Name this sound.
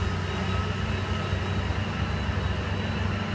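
excavator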